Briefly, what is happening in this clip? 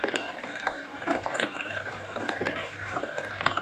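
An even hiss with scattered crackles and clicks.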